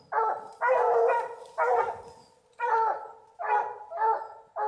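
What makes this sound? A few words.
dog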